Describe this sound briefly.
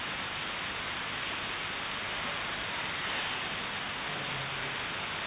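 Steady, even hiss of recording noise, with a few faint, brief murmurs underneath.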